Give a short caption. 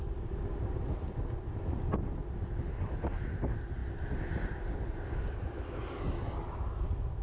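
Wind buffeting the microphone of a handlebar-mounted camera while riding along a road: a steady, heavy low rumble of wind and road noise, with a few light clicks.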